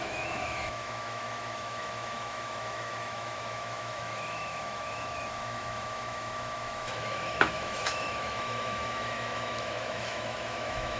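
TronXY X5s 3D printer running a print: a steady whirr from its power supply and controller-board fan, which are louder than the quiet stepper motors. A few faint short stepped tones come and go, and two sharp clicks sound about half a second apart some eight seconds in.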